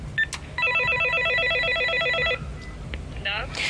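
Apartment-building door intercom (domofon) being dialled: a short keypad beep as a button is pressed, then the warbling calling signal for about two seconds. It stops with a click, and a brief voice follows near the end.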